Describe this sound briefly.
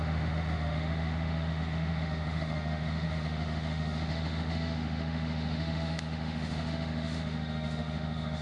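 Diesel farm tractor engines running steadily under load while pulling tillage implements, close to the microphone.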